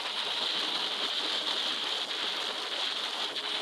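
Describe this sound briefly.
Yamaha personal watercraft engine running at slow speed, about 5 mph, with a steady drone under a hiss of water and wind.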